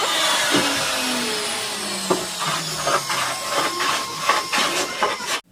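A machine whirr that slowly falls in pitch, like a motor winding down, with a few faint clicks. It cuts off abruptly about five and a half seconds in.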